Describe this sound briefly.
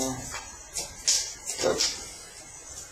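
Magic: The Gathering cards being handled on the table: several sharp card snaps and a short sliding rustle.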